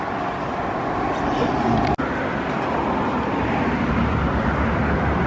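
Road traffic passing close by: a steady rushing noise of tyres and engines with a low rumble, growing louder. It is broken by a brief dropout about two seconds in.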